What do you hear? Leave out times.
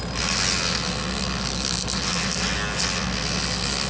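Electric toothbrush rigged as a vibrating lock pick, buzzing steadily while its wire tip scrapes and rattles against the pins inside a small padlock held under tension.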